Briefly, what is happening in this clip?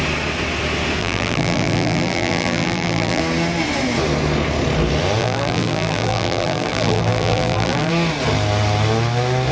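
Sawmill machinery running steadily.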